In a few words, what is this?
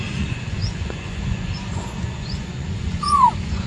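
animal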